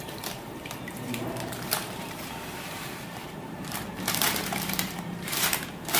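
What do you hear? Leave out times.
Hands rubbing and sloshing a plastic-wrapped packet in a plastic bucket of soapy water, with splashing and the plastic wrapping crinkling.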